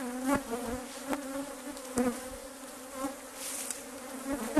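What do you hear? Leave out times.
Agitated honeybees buzzing around an opened hive in a steady, dense hum; the bees are defensive and attacking.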